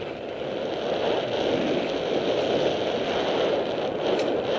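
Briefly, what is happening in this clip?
Wind buffeting a bike-mounted camera's microphone while riding a mountain bike over dirt singletrack, with the tyres rolling on the dirt.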